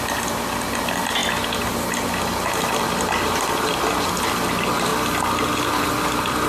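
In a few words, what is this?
coffee maker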